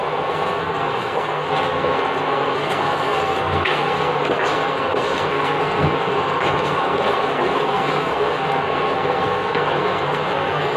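Wooden spatula stirring and scraping a thick, mashed water-chestnut masala in a nonstick frying pan, kept moving so it doesn't catch on the bottom, with a few sharp taps of the spatula against the pan. Under it runs a steady hum with a faint whine.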